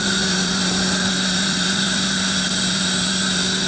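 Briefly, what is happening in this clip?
Dental suction running steadily during gum surgery.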